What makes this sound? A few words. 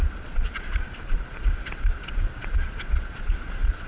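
crutch running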